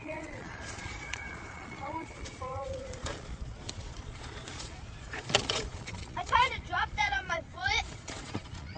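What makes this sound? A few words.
footsteps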